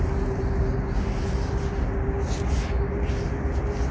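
Steady outdoor background rumble with a constant faint hum, and a few brief faint rustles.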